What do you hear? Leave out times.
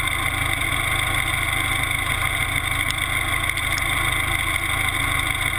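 Timberjack skidder engine running loudly and steadily, heard close to the upright exhaust stack.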